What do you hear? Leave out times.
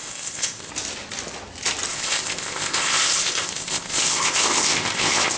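Plastic zip-top bag crinkling as strawberries are squeezed and mashed to a pulp inside it by hand.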